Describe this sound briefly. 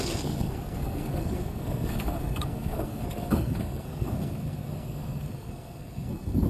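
Vehicle running and rolling over a rough dirt trail, a steady low rumble with wind noise on the microphone.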